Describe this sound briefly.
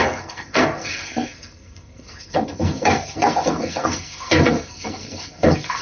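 Sectioned metal chimney-cleaning rod being pushed up into a stainless-steel flue pipe, knocking and scraping against the pipe.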